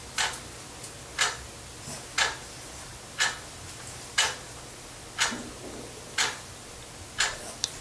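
Wall clock ticking, faint even ticks about once a second as the second hand steps round.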